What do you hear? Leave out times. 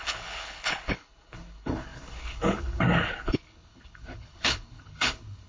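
A soft-faced mallet tapping the aluminium crankcase of a Yamaha PW80 two-stroke engine to split the two case halves.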